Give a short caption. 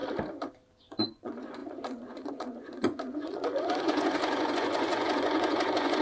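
Bernina sewing machine stitching: a couple of short stop-start runs.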